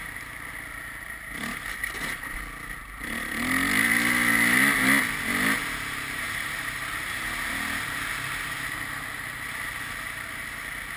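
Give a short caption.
A vehicle engine on the move, revving up in a series of short rising pulls.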